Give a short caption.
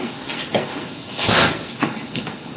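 An interior door being opened and shut.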